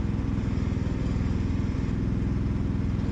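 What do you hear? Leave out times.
Portable bandsaw sawmill running steadily under load, its small gasoline engine driving the band blade through a small cherry log along its length.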